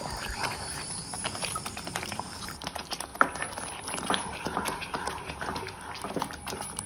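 Wooden spatula stirring a thick chickpea-paste gravy in a kadai: irregular scrapes and light knocks of the spatula against the pan.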